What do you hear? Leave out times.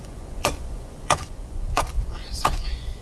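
Schrade SCHF10 survival knife chopping into wet wood.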